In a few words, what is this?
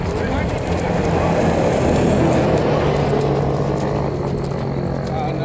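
horse hooves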